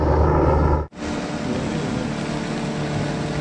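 Boat motor running steadily, a low hum with higher droning tones above it. It breaks off abruptly about a second in, then carries on more quietly.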